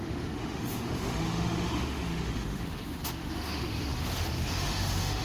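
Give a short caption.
City bus diesel engines running as buses pull out and drive past.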